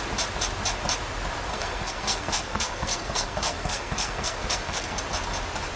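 Felt-tip marker scratching on paper as it shades in a solid area: faint quick back-and-forth strokes, about four a second, with one longer stroke near the end.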